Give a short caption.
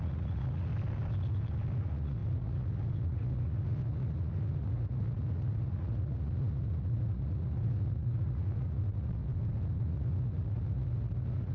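Strong wind buffeting an outdoor camera microphone: a loud, steady low rumble with hiss above it, swelling a little in gusts.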